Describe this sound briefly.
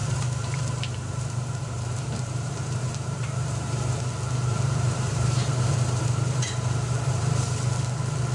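Food sizzling on a hot teppanyaki steel griddle, a steady frying hiss with scattered sharp clicks of metal tools on the plate. A steady low hum runs underneath.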